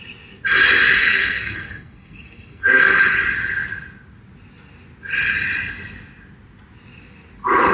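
A man breathing deeply and audibly while holding a floor stretch: four slow breaths, each about a second long, spaced a little over two seconds apart.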